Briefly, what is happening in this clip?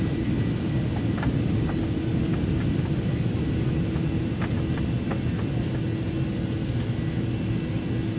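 Airliner cabin noise: the steady roar of the jet engines and airflow heard from inside the passenger cabin, with a faint steady hum and a few faint clicks.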